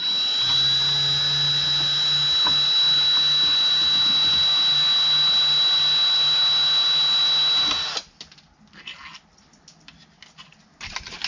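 Cordless drill-driver running steadily for about eight seconds as it backs screws out of a boat steering wheel's hub: a high, even motor whine that spins up at the start and stops abruptly. Scattered clicks and a short burst of noise follow near the end.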